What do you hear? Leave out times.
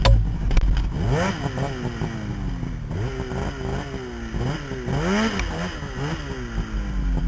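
2011 Polaris 800 RMK Assault snowmobile's two-stroke twin engine revving up and easing off repeatedly under a rider in deep snow.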